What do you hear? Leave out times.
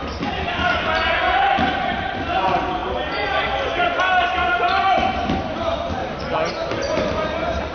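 Ultimate frisbee players shouting and calling to each other, echoing in a large sports hall, with running footsteps thudding on the wooden court.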